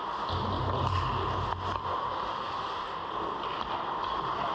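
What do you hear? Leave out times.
Ice hockey play close to the goal.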